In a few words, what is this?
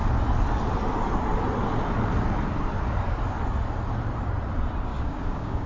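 wind noise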